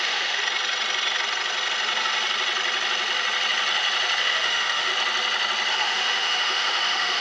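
Ellsworth bowl gouge taking a facing cut across the top of a bowl spinning on a Oneway lathe: a steady, even hiss of the cut with the lathe running.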